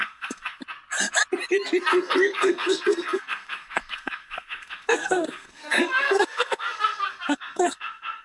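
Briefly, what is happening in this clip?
People laughing hard at a joke in several bouts, each a run of rhythmic ha-ha pulses, with short breaks between bouts.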